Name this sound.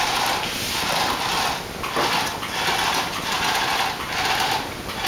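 cat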